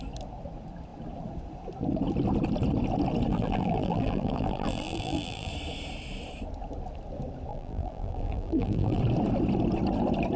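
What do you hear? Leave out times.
Scuba diver breathing through a demand regulator underwater: a short hissing inhale.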